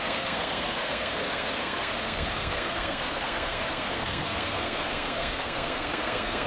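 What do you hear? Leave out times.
Rancheria Falls, a waterfall cascading over rock, giving a steady, unbroken rush of falling water.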